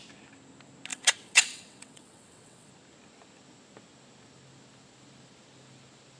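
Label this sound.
pistol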